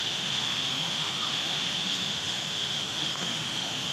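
Insects droning in one steady high note over a constant outdoor hiss.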